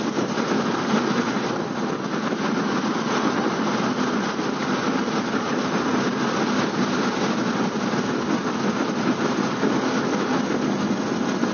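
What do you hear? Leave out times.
Steady running noise of a moving passenger train, heard from inside the coach beside a barred window.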